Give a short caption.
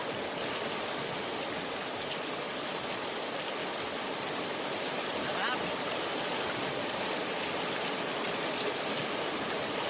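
Shallow rocky river rushing steadily through rapids.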